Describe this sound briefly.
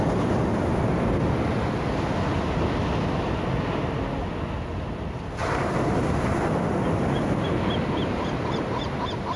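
Ocean surf washing onto a sandy beach.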